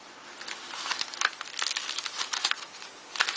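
Clear plastic protector sleeve crinkling and crackling as a decorated paper envelope is slid into it and handled, in quick irregular bursts of rustle.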